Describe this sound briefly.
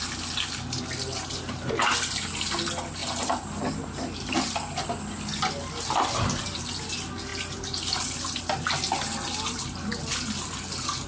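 Water running steadily from a wall tap and splashing into the sink, with a few knocks as plastic fan parts are handled under it.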